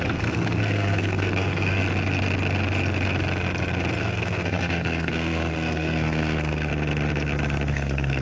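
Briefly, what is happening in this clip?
A motor scooter's small engine heard from on board.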